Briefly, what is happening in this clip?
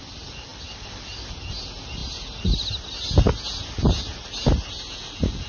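Night insects, crickets among them, keep up a steady high trill.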